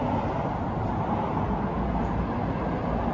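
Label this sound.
vehicle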